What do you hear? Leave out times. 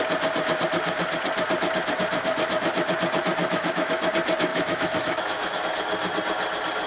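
Metal lathe running with a large threaded steel bolt spinning in its chuck: a steady whine over a fast, even mechanical rattle.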